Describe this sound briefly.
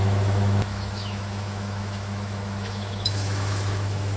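A steady low hum from an unseen source, stepping louder and softer a few times, with a few faint, short, high chirps from birds.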